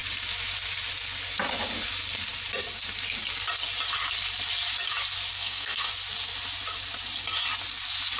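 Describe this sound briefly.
Butter sizzling and crackling in a tilted stainless steel skillet as a spoon bastes a seared steak. The spoon scrapes and clinks against the pan now and then.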